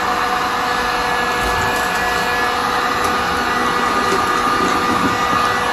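Corded electric heat gun running steadily, its fan blowing a constant rush of air with a steady whine over it.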